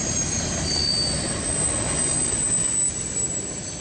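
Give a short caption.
Covered hopper cars of a freight train rolling past on a curve: a steady rumble of steel wheels on rail, with high-pitched wheel squeal that comes and goes as the flanges grind through the curve.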